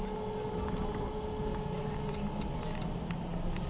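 Cabin noise of a BKM 321 trolleybus under way: a steady low rumble of the road and body, with a steady electric whine that fades out about two seconds in.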